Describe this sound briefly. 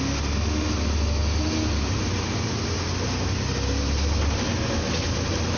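Alexander ALX400 double-decker bus heard from inside the lower deck while under way: steady engine and road rumble.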